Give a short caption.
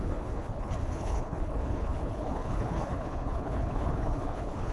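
Yamaha R15 motorcycle's single-cylinder engine running under way, with wind rushing over the microphone.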